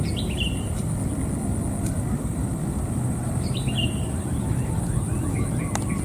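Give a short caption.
A steady low rumble.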